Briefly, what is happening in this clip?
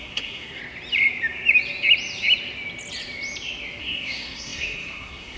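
Small birds chirping in repeated bursts of quick, high chirps, over a faint steady hum.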